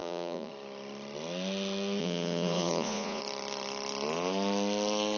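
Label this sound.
model airplane engine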